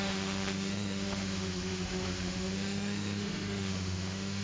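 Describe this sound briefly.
HK SK450 quadcopter's electric motors and propellers droning steadily in flight, heard from the camera carried on the craft.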